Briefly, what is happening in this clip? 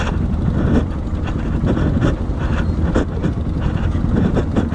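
Motorcycle engine running steadily at low revs, with irregular knocks and rattles throughout.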